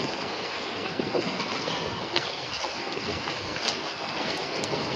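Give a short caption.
Small sea waves lapping and washing against the rocks at the water's edge: a steady hiss of moving water, with a few sharp clicks.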